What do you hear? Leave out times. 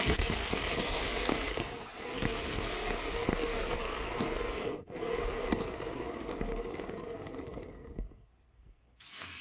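Die-cast toy car wheels rolling along orange plastic Hot Wheels track, a loud rumbling scrape.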